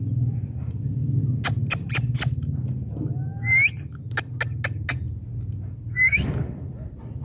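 Indian ringneck parakeet giving two short rising squeaks, with two quick runs of four sharp clicks, the loudest squeak about halfway through. A faint low hum runs underneath.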